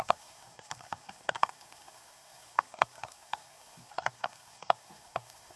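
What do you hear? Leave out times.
Raindrops striking the trail camera's housing.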